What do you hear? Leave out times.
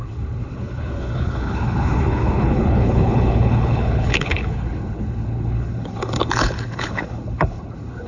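A car passing by.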